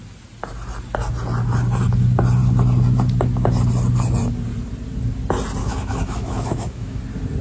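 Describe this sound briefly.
Stylus writing on an LCD writing tablet's screen.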